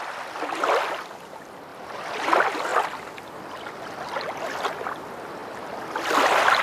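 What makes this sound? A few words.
noise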